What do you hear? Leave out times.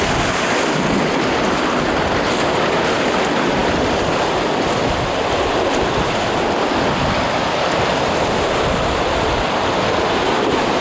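Whitewater river rapids: a steady, loud rush of churning water around a kayak, heard from right at the water's surface.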